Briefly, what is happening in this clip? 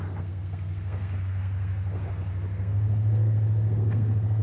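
Duramax turbodiesel V8 of a Chevrolet Silverado plow truck running under load as it pushes snow with its V-plow.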